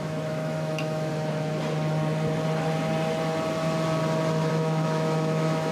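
Delta EFB1212HH 120 mm 12 V dual-ball-bearing brushless computer fan running steadily: an even hum and whine from the motor over the rush of air through its blades. A faint tick about a second in.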